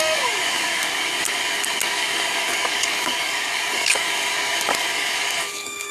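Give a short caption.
Scattered faint, sharp clicks and taps, about ten in all, from fingers handling a tiny capacitor and small tools over a circuit board, over quiet room tone.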